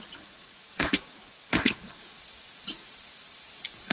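Computer clicks picked up by an open microphone on a video call: two pairs of sharp clicks, about a second in and again just before two seconds, then one fainter click near three seconds, over a faint steady hiss.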